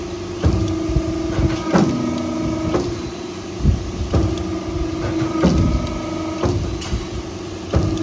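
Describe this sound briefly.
Hydraulic crimp-curving press on a roof sheet roll forming machine running in automatic mode.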